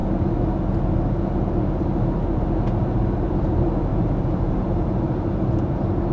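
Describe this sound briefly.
Cabin noise of a Boeing 737-800 in flight: the steady drone of its CFM56-7B turbofan engines and rushing airflow, with a constant low hum.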